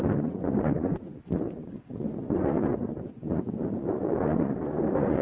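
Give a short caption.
Mount Etna erupting.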